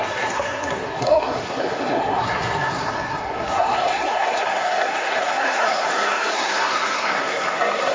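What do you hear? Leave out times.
Futsal being played in a sports hall: a ball being kicked and bouncing on the hard court, and players calling and shouting, all echoing in the large hall.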